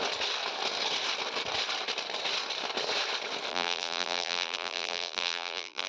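River snail shells rubbed and churned together by hand in a steel bowl with salt: a loud, dense clatter of shell on shell and on metal that stops briefly near the end. The snails are being scrubbed with salt to draw out their slime before cooking.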